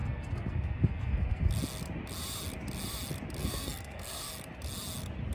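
A fishing reel's drag screaming as a fish takes the bait and runs off with line. It starts about one and a half seconds in and comes in repeated buzzing surges with short breaks between them.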